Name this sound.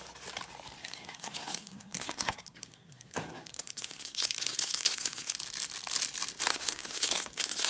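card pack wrapper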